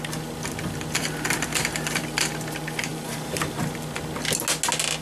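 Light clicks and taps of a screwdriver and small metal screws on the plastic chassis of an RC monster truck being taken apart, with a quick cluster of louder clicks about four and a half seconds in.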